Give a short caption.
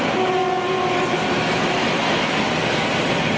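Loud, steady industrial din inside a steel mill, among rail ladle cars full of molten steel.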